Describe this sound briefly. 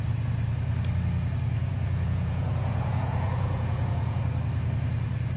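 Truck engine idling steadily in park, heard from inside the cab.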